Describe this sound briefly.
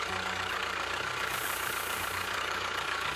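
A miniature tractor's motor running steadily, with a constant whine over a rattling mechanical noise. It starts and cuts off abruptly.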